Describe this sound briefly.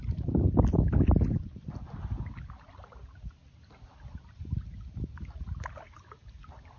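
Paddling an inflatable kayak on a lake: paddle strokes, water splashing and dripping, and water moving around the hull.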